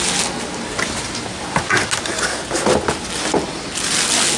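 A cardboard shipping box and a bubble-wrapped laptop keyboard being handled: a sharp knock about two seconds in, then a few softer taps and rustles.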